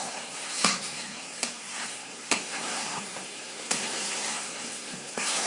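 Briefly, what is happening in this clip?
Spatula stirring and scraping thick, sizzling semolina halwa in a metal pan, with a few sharp knocks of the spatula against the pan.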